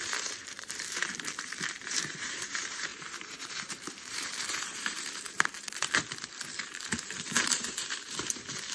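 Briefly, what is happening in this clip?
Plastic bubble wrap crinkling and rustling as it is cut with scissors and pulled off a cardboard box, with many small sharp clicks.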